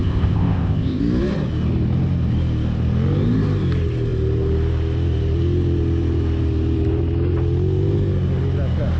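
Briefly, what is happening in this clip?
KTM 890 Rally's parallel-twin engine running under load off-road, the throttle rolled on and off so the revs rise several times, over wind and tyre noise on sand.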